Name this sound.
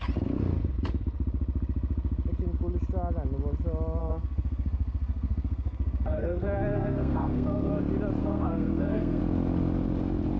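motorcycle engine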